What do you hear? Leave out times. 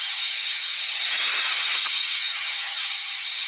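Jet airliner engines running: a steady high whine over a rushing noise that swells and fades several times.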